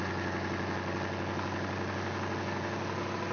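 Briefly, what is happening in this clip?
Heavy truck's diesel engine pulling steadily, heard from the cab.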